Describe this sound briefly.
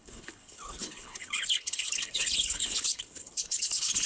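A flock of budgerigars chattering and chirping continuously, with wings flapping as birds fly about.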